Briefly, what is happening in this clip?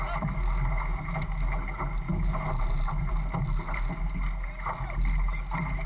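Six-person outrigger canoe under way at racing pace: steady rush of water and spray along the hull and outrigger float, with low wind rumble on the microphone and a few sharp knocks.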